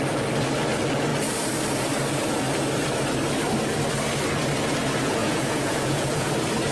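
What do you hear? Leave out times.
Electric drum mixer's motor and paddle running steadily, churning a batch of white cement, silica sand and fibre premix.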